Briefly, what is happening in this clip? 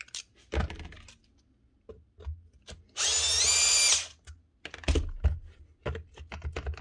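A Milwaukee M18 brushless angle grinder being taken apart by hand: faint screwdriver clicks.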